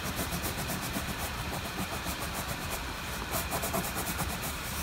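Red wax crayon rubbed across thick paper in quick back-and-forth strokes: a faint, rapid scratching.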